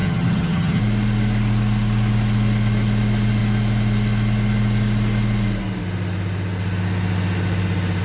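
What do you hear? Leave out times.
International Harvester 1256 tractor engine running at a steady speed while pulling a manure spreader that is unloading.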